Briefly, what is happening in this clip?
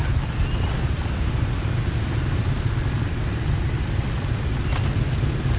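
Steady low rumble of motorbike traffic crawling in a jam.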